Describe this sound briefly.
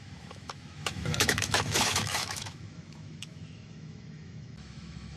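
Brittle plastic objects crushed under a car tyre.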